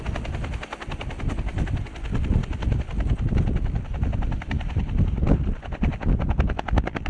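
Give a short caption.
UH-1 utility helicopter: rotor chop over the turbine engine as it hovers low and sets down.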